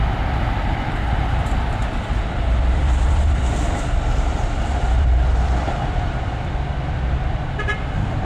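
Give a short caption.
A passing train.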